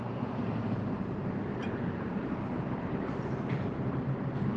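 Steady low rumble of passing road traffic, swelling a little toward the end.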